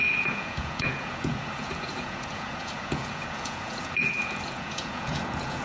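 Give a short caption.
Stone pestle (ulekan) pounding and grinding spices in a stone mortar (cobek). Irregular sharp stone-on-stone knocks, each ringing briefly, come between stretches of quieter crushing and scraping.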